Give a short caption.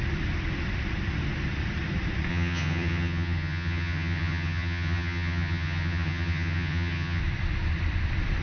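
Steady cabin noise of a Boeing 787-8 rolling out on the runway after landing: a low rumble of the landing gear and engines at idle, with a faint steady high tone above it.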